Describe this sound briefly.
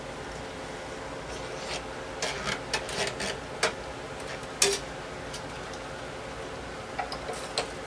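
Small clicks and taps of a string being threaded through the tuning-machine post on a Yamaha FG-251 acoustic guitar's headstock, and of a string winder being fitted to the tuner.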